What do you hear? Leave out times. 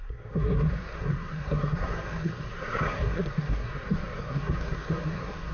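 Wind noise on the microphone mixed with surf washing at the shoreline.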